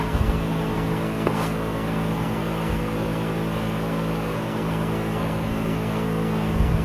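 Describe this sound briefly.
A steady low mechanical hum, with a few soft knocks and chewing noises as spaghetti is eaten with a metal fork from a plate.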